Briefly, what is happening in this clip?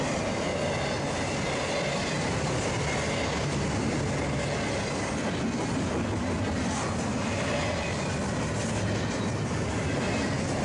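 Double-stack intermodal freight train's well cars rolling past at speed: a steady noise of steel wheels on rail with faint high squealing tones from the wheels.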